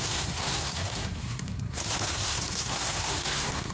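Plastic bag of baby spinach crinkling as the leaves are shaken out of it into a frying pan, in two long bursts with a short pause between them.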